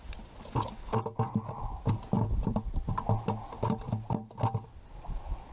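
A quick, irregular run of about a dozen sharp knocks and slaps over roughly four seconds, as a bluegill with a deep-swallowed hook is handled and worked off the hook.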